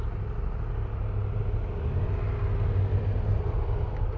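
Triumph Tiger 1200 Rally motorcycle's three-cylinder engine running steadily on the move, with wind and tyre noise.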